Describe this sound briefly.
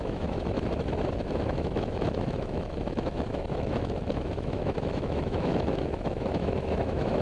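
Honda Silverwing maxi-scooter cruising at road speed: a steady engine drone under wind rush on the microphone.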